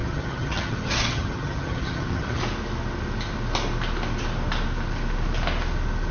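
Steady low hum of a small room, with a scattered handful of short clicks and brief soft rustles.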